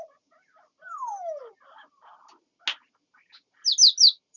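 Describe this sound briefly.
African grey parrot mimicking crow sounds. It gives several falling whistles and a few very sharp, loud high clicks.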